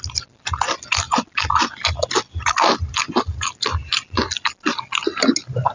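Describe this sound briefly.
People chewing and slurping spicy noodles, close to the microphone, with many short clicks.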